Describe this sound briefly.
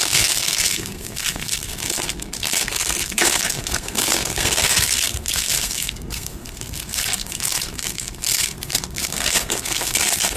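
Foil trading-card pack wrappers crinkling and tearing as packs of 2016-17 Panini Excalibur basketball cards are ripped open by hand. The cards are also being handled.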